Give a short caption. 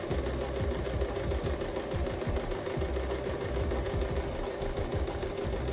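Electric household sewing machine stitching through cotton fabric, its motor humming steadily under a rapid, even ticking of the needle.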